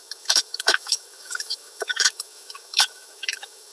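Masking tape and floral wire being handled and pressed together by hand: a string of sharp crinkling clicks and rustles, with the strongest about half a second, one, two and three seconds in.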